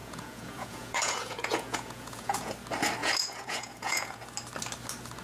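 Small steel lathe parts clinking and rattling in a glass jar: a string of sharp clinks beginning about a second in, loudest in the middle, dying away near the end.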